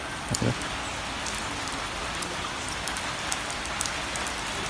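Steady rain falling, with individual drops ticking close by now and then.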